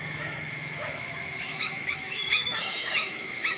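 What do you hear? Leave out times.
Nursing puppies squeaking.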